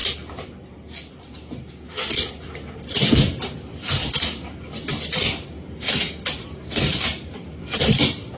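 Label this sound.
dog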